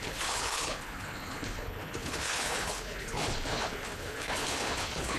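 Foil-wrapped Bowman baseball card packs crinkling and rustling against each other and the cardboard box as they are pulled out of the hobby box, in about four short bursts.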